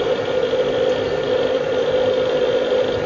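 A steady machine hum with a constant low tone, holding an even level throughout.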